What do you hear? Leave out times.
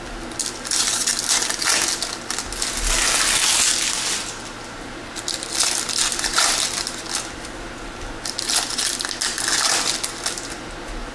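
Foil trading-card pack wrappers crinkling and tearing open, with cards slid and handled between them, in short irregular bursts.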